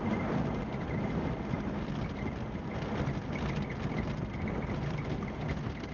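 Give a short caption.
A car driving on a graded dirt road, heard from inside the cabin: steady tyre and engine noise, with scattered small clicks.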